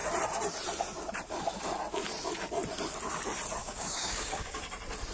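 Georgian shepherd dogs (nagazi) panting steadily, tired and hot after playing.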